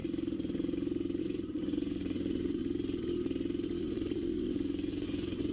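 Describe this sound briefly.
Maico 700's big single-cylinder two-stroke engine running steadily under light throttle as the dirt bike rides a rough trail, with scattered knocks and scrapes from the bike and brush.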